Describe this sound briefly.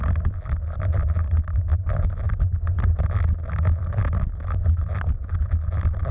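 Wind buffeting the microphone of a mast-mounted action camera on a windsurfer sailing at speed, a heavy low rumble with constant gusty spikes, mixed with the rush of water spray off the board.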